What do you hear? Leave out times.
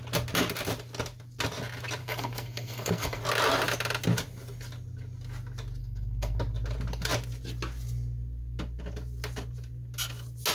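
Scattered plastic clicks, snaps and knocks from the housing panels of a Canon Pixma MP560 inkjet printer being handled and pried apart, at irregular intervals over a steady low hum.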